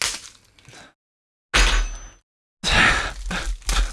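Plastic food wrapper crinkling and tearing as a packaged dessert is unwrapped by hand, in three short bursts, the longest near the end.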